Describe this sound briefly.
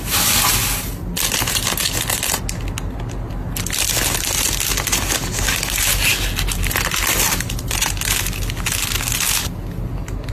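Hands rustling and pressing crinkle-cut paper shred filler inside a cardboard mailer box, with plastic packaging crinkling as items are set in; the rustling comes in bursts with short pauses between.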